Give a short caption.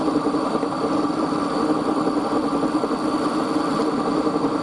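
Milling machine running.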